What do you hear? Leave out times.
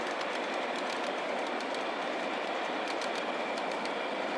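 Ride-on miniature railway train approaching and rolling past, its wheels clicking rapidly over the rail joints and growing louder as the cars pass close.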